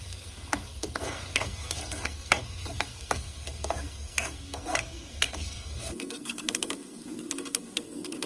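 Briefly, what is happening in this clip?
Chopped onion and cumin frying in hot oil in a pan: a steady sizzle, with a spoon stirring and scraping against the pan in many quick clicks.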